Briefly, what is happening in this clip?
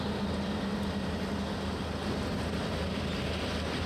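A Taiwan Railways train rolling past, with a low rumble and clattering wheels that grow louder.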